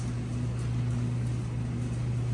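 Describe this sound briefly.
Steady low machine hum, with a few faint clicks and clatters.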